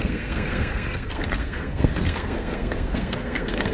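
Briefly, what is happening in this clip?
Mountain bike descending a dirt downhill trail: a steady rumble of wind on the microphone and knobby tyres on dirt, with frequent sharp rattles and clicks from the bike.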